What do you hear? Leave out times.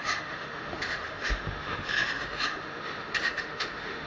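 Band saw blade sharpening machine grinding the blade's teeth one at a time.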